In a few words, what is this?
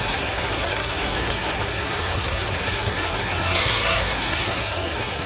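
drill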